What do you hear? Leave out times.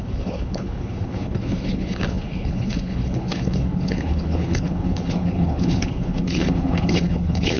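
Close-up chewing of a crisp romaine lettuce salad: many short irregular crunches and wet mouth clicks, over a steady low hum.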